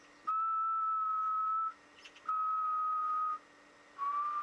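A person whistling three long, steady notes into a transceiver microphone as a test tone to key the transmitter and drive the 50 MHz amplifier. The last note starts a little lower and rises.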